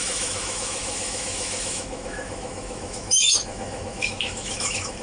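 Water running into a bowl as it is filled, stopping about one and a half seconds in; a brief clatter follows a little over a second later.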